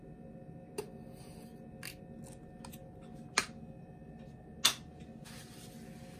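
Several sharp clicks and knocks from handling a plastic flip-top squeeze bottle and bread on a wooden chopping board, the two loudest about three and four and a half seconds in, over a faint steady hum.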